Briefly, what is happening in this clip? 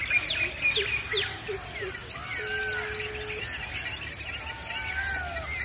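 Outdoor nature ambience: many birds chirp and call throughout, with repeated short arched notes and quick descending whistles, over a steady high hiss.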